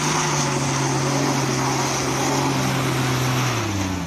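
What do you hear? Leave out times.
Jeep Cherokee XJ engine idling.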